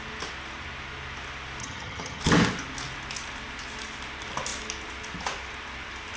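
A shrink-wrapped pack of plastic milk bottles knocking over onto a table with a single loud thump about two and a half seconds in, followed by a few light taps and knocks as the bottles are handled.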